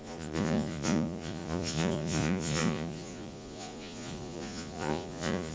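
Irregular clicks and light knocks of a screwdriver and screws as the Phillips screws holding a microwave oven's outer cover are taken out. The clicks come thickest in the first three seconds and thin out after.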